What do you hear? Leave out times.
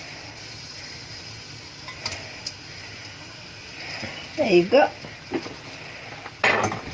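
Chopped onion and spring onion sizzling in oil in a stainless steel pan.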